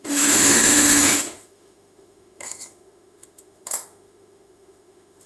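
Yamata industrial straight-stitch sewing machine running in one short burst of about a second, stitching a narrow double-turned hem on viscose fabric. Later come a few faint clicks.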